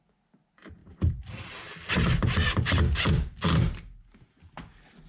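Ryobi cordless impact driver driving a screw through a seat hinge into a boat seat's plastic base: the motor spins up, then about five short bursts of hammering as the screw is snugged down.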